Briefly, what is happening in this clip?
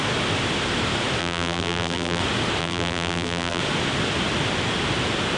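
Tiered waterfall spilling over rock ledges into a pool: a steady, unbroken rush of falling water.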